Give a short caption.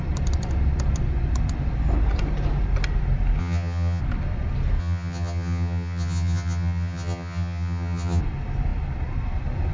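Computer keyboard typing and clicking on a laptop: scattered, irregular clicks over a steady low hum.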